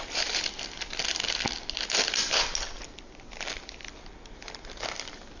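Plastic bag crinkling as hands rummage in it. It makes a run of irregular rustles and crackles, busiest in the first three seconds and sparser after, with one sharp crackle near the end.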